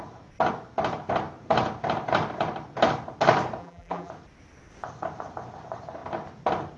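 Pencil scratching across paper in many quick, short strokes as a drawing is detailed by hand, with a short lull around the middle.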